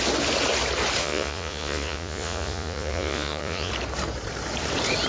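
River water splashing and churning as people wade and lunge through it. The splashing is heaviest in the first second or so, then settles into softer sloshing.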